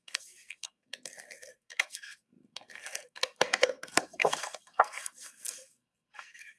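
Cardstock being handled: a tape runner scraping along the back of a card panel, then the paper rustling and tapping on the desk as the panel is flipped and pressed down. The sound comes in irregular short scrapes and sharp taps, busiest about halfway through.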